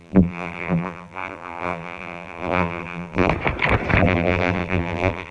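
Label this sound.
plastic wrapping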